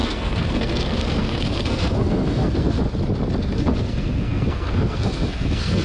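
Wind buffeting the camera microphone over a steady rumble of an enduro mountain bike riding down a trail.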